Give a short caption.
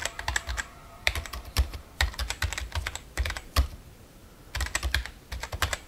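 Fast typing on a computer keyboard: rapid, irregular key clicks with a few brief pauses.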